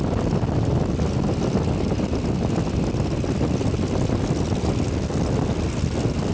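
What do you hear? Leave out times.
New Standard open-cockpit biplane's engine and propeller running steadily, with wind rushing past the open cockpit, through the approach and touchdown on the runway.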